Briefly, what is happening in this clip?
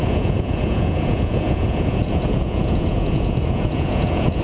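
Motorcycle riding along at road speed, a steady mix of engine and riding noise.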